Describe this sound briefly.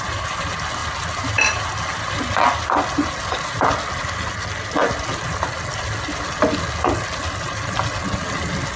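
Wooden spoon stirring a simmering tomato, pepper and pea base in a nonstick pan, knocking and scraping the pan in irregular sharp clicks, over a steady low sizzle.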